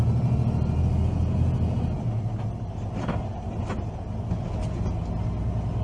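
Semi-truck diesel engine droning inside the cab while driving, with road noise. The engine note shifts about two seconds in and eases off briefly around the middle.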